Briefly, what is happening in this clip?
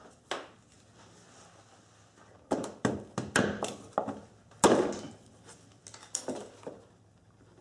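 Irregular plastic clicks, taps and knocks as a 1997 Nissan Maxima's side combination lamp housing and bumper trim are handled.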